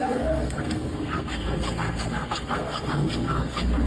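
Jeweller's hand file scraping across the bezel of a gold band in quick repeated strokes, about four a second, flattening the bezel wall so it bends down evenly when the baguette stone is set.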